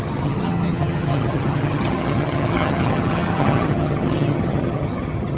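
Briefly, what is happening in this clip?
Inside a Bristol RE bus, its rear-mounted Gardner six-cylinder diesel pulls hard and rises in pitch through the gears.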